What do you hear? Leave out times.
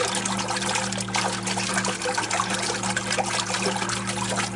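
Blue Robotics T200 underwater thruster running submerged in a tub: its motor hums steadily under the splash and churn of the water it stirs.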